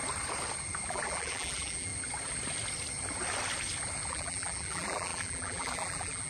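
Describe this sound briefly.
Muddy floodwater splashing and trickling, with many irregular splashes, over a steady high-pitched hum.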